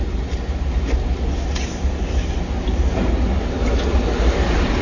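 Steady low rumble of an idling truck engine heard inside the cab, with a few light clicks of a spoon and chopsticks against a stainless-steel lunch container; the sharpest click comes right at the end.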